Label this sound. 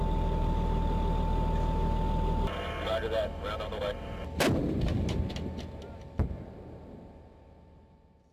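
tank cannon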